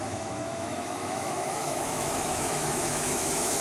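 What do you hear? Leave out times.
A field of crate-engine dirt late model race cars running at speed around a dirt oval.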